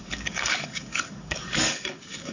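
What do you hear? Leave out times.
Clear slime being pressed, stretched and folded by hand, making irregular sticky clicks and pops.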